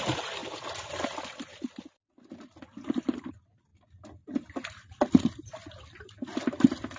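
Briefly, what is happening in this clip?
Shallow water splashing and sloshing as hands and a small hand net are worked through it, in irregular bursts.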